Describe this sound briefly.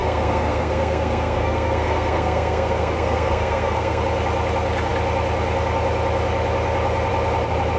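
Chevrolet Silverado's gasoline V8 idling steadily with the hood open. Its oil catch can hoses have been wrapped in insulation tape to damp a vacuum hiss, and the hiss is at most slight.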